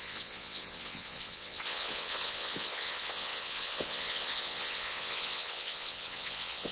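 Chopped onions sizzling loudly in hot oil in an aluminium kadhai as a wooden spatula stirs them, a steady frying hiss. There are three short squeaks at about a second's spacing, midway through and near the end.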